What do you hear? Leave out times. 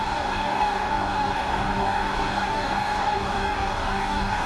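JR West 117 series electric train running at speed, heard from on board: a steady whine from its MT54D traction motors over the rumble of wheels on rail.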